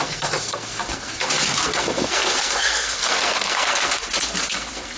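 Young racing pigeons in a small loft being shooed out: cooing, with scuffling and two bursts of wing flapping about two and four seconds in.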